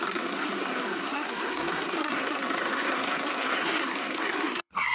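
Steady engine running noise, like a truck engine idling, that cuts off suddenly near the end, followed by a short wavering tone.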